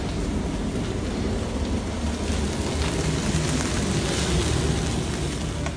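Laverbread frying in hot bacon fat in a frying pan: a steady sizzling hiss.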